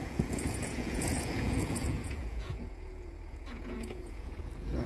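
Snowplow truck running: a steady low engine rumble with a rushing noise that swells from about half a second in and eases after about three seconds.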